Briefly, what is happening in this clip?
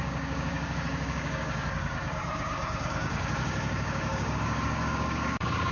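Wood-Mizer LT40 hydraulic sawmill running, its engine going steadily.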